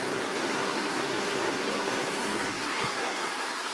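Steady mechanical hum with a fan-like whooshing noise; the deepest rumble drops away about three seconds in.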